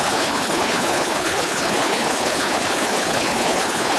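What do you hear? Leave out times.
Loud, steady rush of a whitewater rapid, the river pouring over and around boulders.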